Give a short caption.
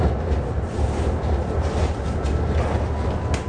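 A Tatra T3 tram heard from inside while under way: a loud, steady low rumble of wheels on rail with occasional clicks, and whining tones that rise and fall as it speeds up and slows.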